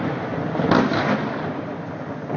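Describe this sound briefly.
Aerial firework shells bursting overhead: a dozen or more sharp bangs at irregular intervals, some two or three in quick succession, each trailing off in a long echoing rumble.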